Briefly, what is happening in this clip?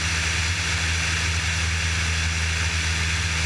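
Piper Warrior's four-cylinder Lycoming piston engine and propeller running steadily on approach to landing, mixed with a constant hiss of airflow over the outside-mounted camera.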